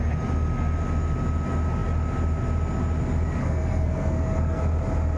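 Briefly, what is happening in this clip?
A passenger river boat's engine runs steadily under way with a loud, low drone, and water rushes along the hull beneath it. A faint steady whine sits above the drone.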